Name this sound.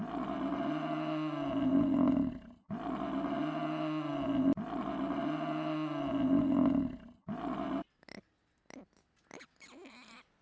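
duck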